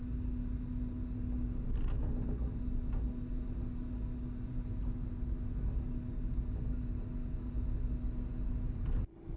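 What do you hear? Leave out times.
Steady rumble of a moving vehicle with an even engine drone.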